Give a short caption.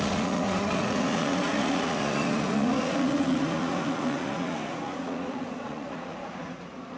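A pack of rallycross cars racing at full throttle, several engines at once with their notes rising and falling.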